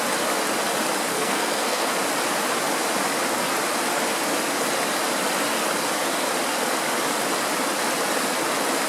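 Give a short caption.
Kirowa Woda mountain stream rushing over a stony bed in small riffles: a steady, even noise of running water.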